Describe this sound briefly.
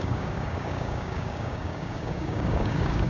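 Motorcycle riding along at road speed.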